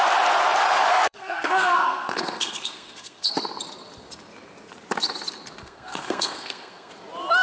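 Crowd cheering after a tennis point, cut off abruptly about a second in. Then, over a quiet stadium, come a few sharp knocks of a tennis ball being bounced and struck by rackets as the next point is played.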